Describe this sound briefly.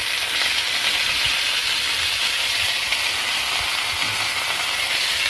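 Pork ribs and onion wedges frying on a hot flat iron griddle: a steady sizzle.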